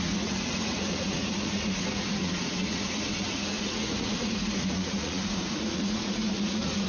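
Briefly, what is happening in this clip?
SNCF 141 R steam locomotive and its tender easing slowly back along the platform, propelling its train. A steady hiss of escaping steam sits over a low, even hum.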